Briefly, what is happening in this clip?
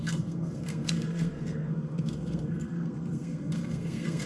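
Irregular small clicks and clinks of hands working on a cinewhoop drone's frame and plastic prop guards, with small parts tapping against each other, over a steady low hum.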